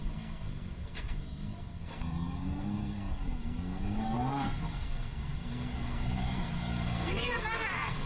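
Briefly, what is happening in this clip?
Can-Am Maverick X3 side-by-side's turbocharged three-cylinder engine running steadily at idle.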